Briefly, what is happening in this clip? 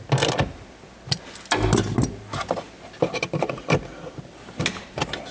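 Scattered, irregular clicks and clinks of an 8 mm socket and ratchet and a blower motor resistor being handled as the new resistor is fitted and bolted into the heater box.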